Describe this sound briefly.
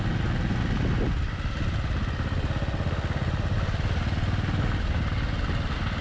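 Motor vehicle on the move: a steady engine drone with a rough, fluctuating low rumble of road and wind noise.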